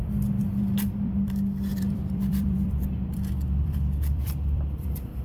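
Scattered light metallic clicks as a band-type piston ring compressor is handled and turned, its steel band and ratchet clicking, over a steady low hum.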